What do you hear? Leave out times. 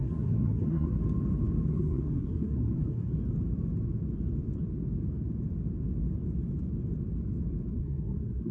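Boeing 737 MAX 8's CFM LEAP-1B engines at takeoff power, heard inside the cabin over the wing: a loud, steady, deep rumble mixed with runway noise as the jet accelerates on its takeoff roll.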